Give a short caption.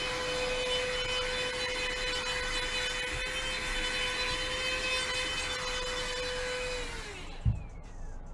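A small electric motor running at a steady high speed with a whine and a rush of air.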